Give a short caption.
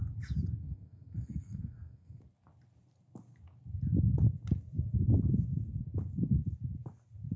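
Low, uneven rumbling and rustling handling noise on a handheld camera's microphone as it is moved about.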